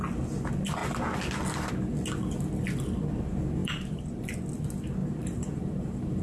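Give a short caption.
Scattered short clicks and crinkles as fried food is picked out of a paper-lined basket and handled.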